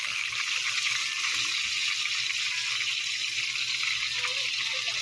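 Tuna steaks frying in hot oil, a steady, unbroken sizzle.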